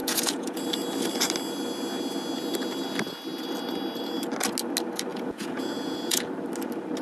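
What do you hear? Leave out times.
Small metal parts of an HO model streetcar chassis handled and wiped with a paper towel: scattered light clicks and scrapes over a steady low background hum.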